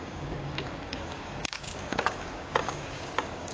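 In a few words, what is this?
window cleaning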